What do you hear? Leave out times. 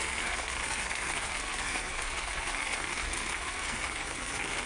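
Steady rain falling on a quilted down jacket and wet stone steps: an even hiss full of fine drop ticks.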